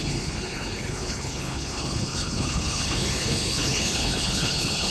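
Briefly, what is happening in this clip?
A helicopter running close by.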